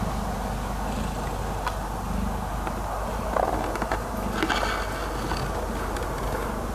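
Domestic cat purring steadily, the purr swelling and fading in a slow, regular rhythm. A few sharp clicks come about halfway through.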